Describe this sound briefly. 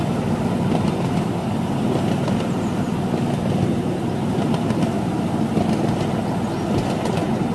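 Miniature railway train running, heard from a riding carriage: a steady low rumble of the wheels on the rails.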